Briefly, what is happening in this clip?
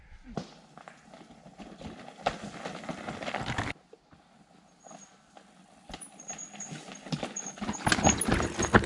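E-mountain bikes riding down a rough forest singletrack: tyres rolling over dirt, roots and stones, with irregular knocks and rattles from the bikes, in loud stretches that rise and fall as the ride goes on.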